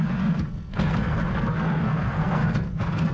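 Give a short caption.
Wind buffeting the microphone of a camera mounted on a moving fat-tire e-bike, over the rumble of the knobby 4-inch front tire rolling on loose gravel.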